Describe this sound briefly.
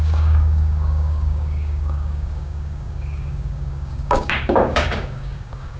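Billiard shots.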